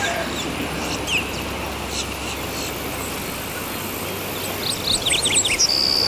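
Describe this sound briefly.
A rooster crowing.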